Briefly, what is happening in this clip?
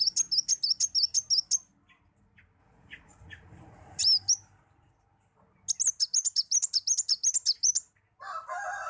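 Kolibri wulung sunbird calling.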